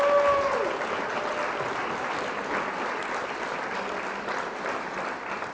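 Waffle batter sizzling and crackling on the hot plates of a Redmond electric multi-baker as the lid is opened, fading gradually toward the end.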